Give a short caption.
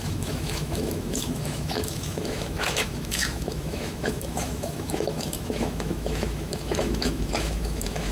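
Close-miked ASMR eating: crisp biting and chewing of fresh grass sprouts, a steady run of crunchy snaps.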